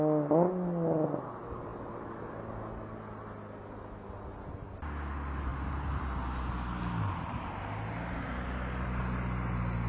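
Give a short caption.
Honda Civic EK's swapped K20 inline-four engine: its pitch falls steadily as the revs drop after a pull.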